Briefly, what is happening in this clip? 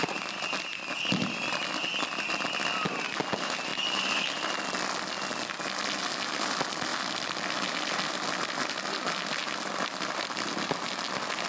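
Fireworks going off on the ground: dense crackling and popping.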